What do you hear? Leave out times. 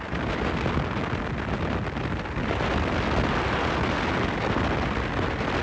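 Wind buffeting the microphone inside a moving car, mixed with engine and tyre noise from driving along the road; the rush of noise rises and falls in gusts.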